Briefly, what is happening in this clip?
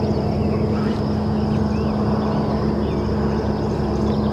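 Steady hum of a boat motor running while the boat drags baits.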